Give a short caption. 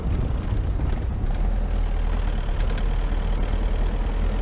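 Car driving along a gravel road at about 60 km/h: a steady rumble of tyres on loose gravel with engine and wind noise.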